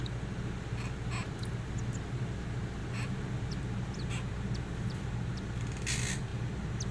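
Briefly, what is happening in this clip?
Cockatiel chicks begging while being fed by their mother.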